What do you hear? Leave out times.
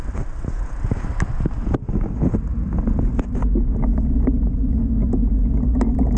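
Wind buffeting the microphone of a handlebar-mounted camera on a moving bicycle: a loud, steady low rumble with scattered clicks and knocks from the bike rolling over pavement.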